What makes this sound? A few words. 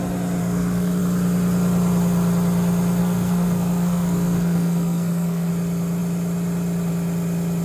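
car engine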